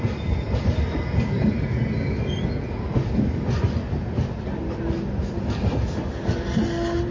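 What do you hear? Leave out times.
Shatabdi Express passenger coaches rolling past at the platform, a steady rumble of wheels on rail with irregular clicks as the wheels run over rail joints.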